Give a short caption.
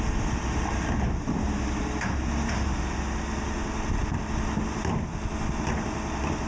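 Crane Carrier LET2 rear-load garbage truck's diesel engine running steadily while plastic wheeled carts are tipped and knocked against the rear hopper of its Leach 2R-II packer, with repeated sharp knocks and clatter.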